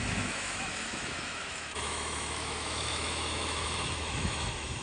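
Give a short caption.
Diesel tractor engines labouring as a tractor stuck in deep mud is towed out by two other tractors.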